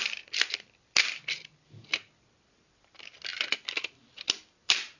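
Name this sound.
toy launcher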